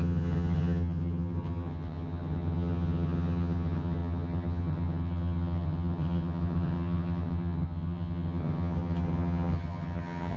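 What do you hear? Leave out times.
Busy city road traffic: engines running and tyre noise from passing cars.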